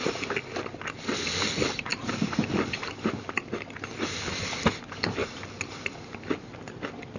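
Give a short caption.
Chocolate cookie bar being bitten and chewed.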